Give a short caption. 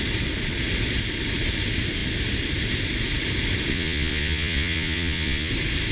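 Steady, loud roar of wind rushing over the microphone, mixed with the engine and tyre noise of a SYM GTS 250 scooter cruising at open-road speed.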